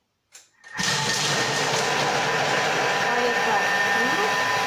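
Thermomix chopping quartered onion at speed 5: the motor and blades start about a second in with a loud, steady whir and run for about five seconds.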